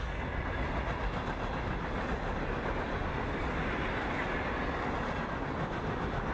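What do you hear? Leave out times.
Freight train passing close by.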